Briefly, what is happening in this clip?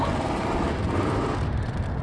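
Wind buffeting the microphone of a bicycle-mounted camera during a ride, a steady low rumble, with road traffic going by.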